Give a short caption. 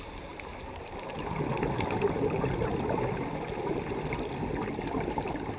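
A scuba diver breathing through a regulator.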